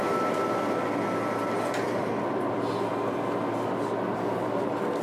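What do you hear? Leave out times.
Inside a JR Kyushu 103 series (1500 subseries) electric train motor car: a steady hum of the car.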